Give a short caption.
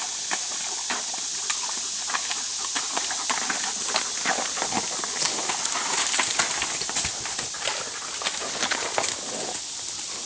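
Tennessee Walking Horse's hooves clopping and splashing at a walk through a shallow, rocky creek bed.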